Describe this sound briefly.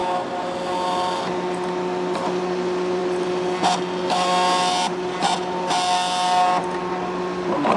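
Stepper motors of a MakerBot Thing-O-Matic 3D printer moving the print head and build platform while printing.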